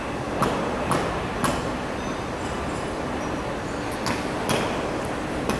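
Sharp metal knocks and pings in a factory workshop, about six spaced irregularly, each with a short ring, over a steady background hiss.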